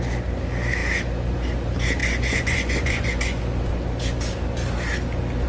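Felt-tip marker scribbling on paper while colouring in a shape: a string of short scratchy strokes that come quickest about two seconds in, over a faint steady low hum.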